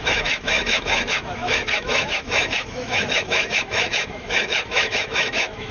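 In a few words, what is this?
hand file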